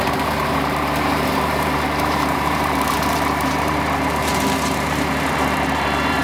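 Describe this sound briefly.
Kubota BX23S subcompact tractor's three-cylinder diesel engine running steadily at working speed, driving a Land Pride 48-inch rotary brush cutter through tall grass.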